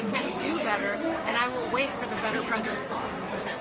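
Speech and crowd chatter in a large, busy hall, several voices talking at once.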